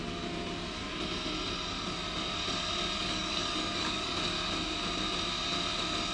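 Steady mechanical running with a high whine that comes up about a second in: a truck-stop diesel pump starting to pump fuel into a semi-truck's tank.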